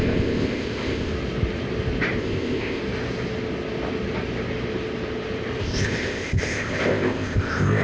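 Low steady background rumble with a faint steady hum that stops about six and a half seconds in, and a few light knocks.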